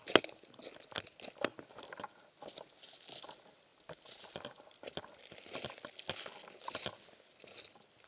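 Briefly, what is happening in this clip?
Footsteps crunching on gravel and dry fallen leaves, an uneven run of steps with some sharper, louder crunches among them.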